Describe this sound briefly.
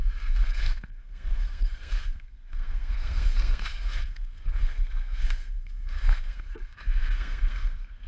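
Skis sliding and scraping over snow through a series of turns, the noise swelling and easing with each turn, over steady wind noise on the microphone.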